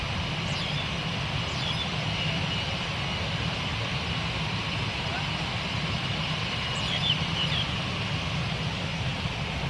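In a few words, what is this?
jet airliner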